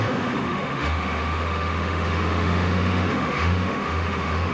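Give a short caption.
Isuzu 6BG1 six-cylinder diesel engine running just after its injection pump timing was advanced to cure a slight misfire.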